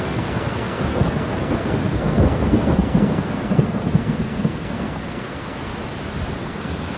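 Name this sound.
thunderstorm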